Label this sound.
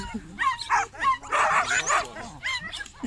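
dog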